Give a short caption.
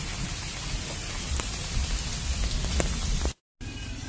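Wind buffeting the microphone as a low, uneven rumble over a steady hiss, with a few short clicks.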